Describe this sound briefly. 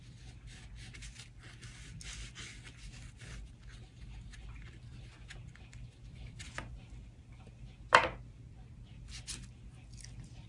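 Oil pastel rubbing across paper in short, repeated strokes, faint.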